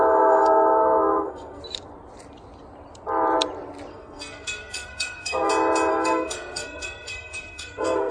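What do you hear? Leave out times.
Amtrak GE Genesis diesel locomotive's horn sounded as a horn show: a long blast.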